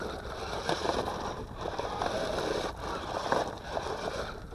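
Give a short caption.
UD2168A transforming RC rock crawler clambering over loose gravel and rocks: its tyres crunch and scrape on the stones, with a few sharp clicks.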